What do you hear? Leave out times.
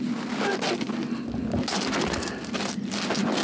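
Irregular scuffs and scrapes of a climber's shoes and hands on a gritstone boulder.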